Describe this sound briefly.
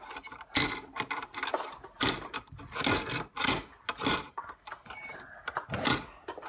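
Metal hardware clinking and clattering as it is handled on a wooden workbench.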